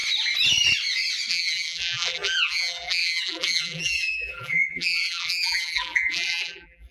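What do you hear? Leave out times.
A group of caged ringneck parakeets squawking and chattering, many shrill calls overlapping almost without pause.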